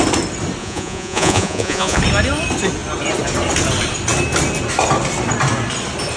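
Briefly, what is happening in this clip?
Busy bowling alley: a steady rumble of balls rolling down the lanes under background chatter, with scattered sharp knocks and clatters of balls and pins.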